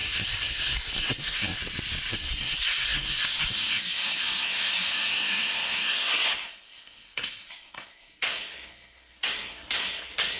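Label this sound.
welder and hammer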